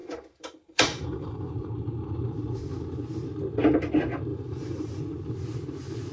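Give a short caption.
A few sharp clicks.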